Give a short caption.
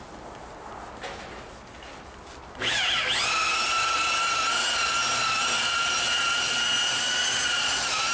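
DeWalt electric rotary buffer with a wool pad, cutting rubbing compound into old car paint in first-stage compounding; its motor gives a steady, high whine.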